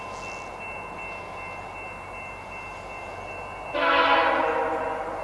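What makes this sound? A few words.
train horn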